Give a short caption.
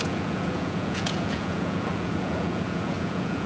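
Armoured vehicles' diesel engines idling.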